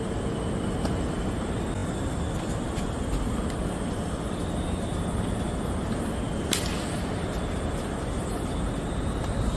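Tennis balls struck by racquets during a doubles rally: a few sharp pops a second or two apart, the loudest about two-thirds through, over a steady low rumble.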